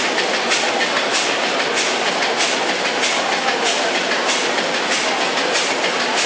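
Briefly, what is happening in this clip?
Machinery running steadily.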